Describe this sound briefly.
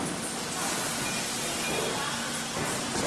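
Bourbon bottling line running, a steady machine noise with glass bottles knocking on the conveyor.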